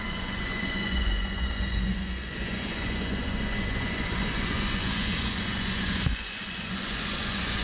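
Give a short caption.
Military helicopter running at close range: loud, steady rotor and engine noise.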